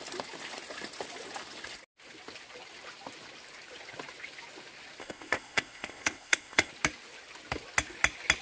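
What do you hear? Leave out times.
Water trickling steadily.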